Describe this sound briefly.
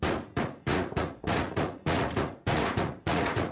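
Rubber shop mallet striking a steel socket held on the outer race of a new 6201 ball bearing, tapping it into the trimmer's crankcase half.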